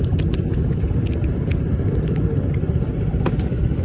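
Steady low rumble with scattered faint clicks.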